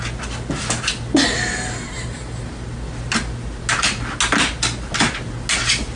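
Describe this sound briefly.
Small dog clambering into a plastic laundry basket: irregular knocks and rattles of the plastic basket.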